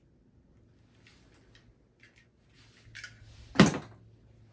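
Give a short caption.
Clicks, scrapes and knocks of a screwdriver and hands working on a desktop PC's bare steel chassis as the front USB port panel is pried loose and its cable pulled free.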